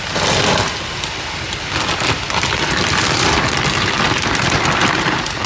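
Clear plastic bag crinkling as it is handled and shaken out over a skillet, with louder rustles about half a second in and again about three seconds in.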